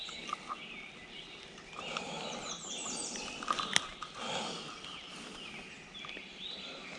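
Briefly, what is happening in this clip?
Songbirds singing.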